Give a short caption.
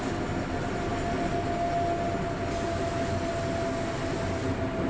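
Running noise of a Berlin U-Bahn A3L 71 car under way, heard from inside the car: a steady rumble of wheels on rails, with a thin whine that slowly drops in pitch.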